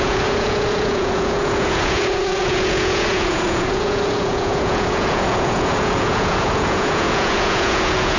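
Emax RS2205-2300 brushless motors and propellers of a QAV210 FPV racing quadcopter, heard on its onboard camera: a loud, steady whine that wavers slightly in pitch as the throttle shifts, over heavy wind and prop wash rushing across the microphone.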